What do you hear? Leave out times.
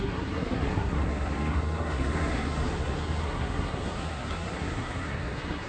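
Steady low rumble of a moving car: road and engine noise.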